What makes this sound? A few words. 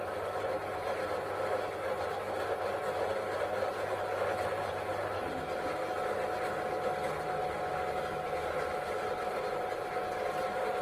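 drill press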